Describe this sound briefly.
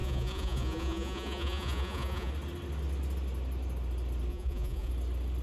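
Heavy diesel truck engines running with a deep steady rumble, with vehicle horns sounding over them.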